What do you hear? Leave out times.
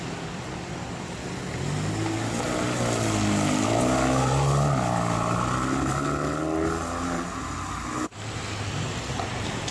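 Tuned cars pulling away on a wet road one after another, engines revving up hard in two rising accelerations, over a steady hiss.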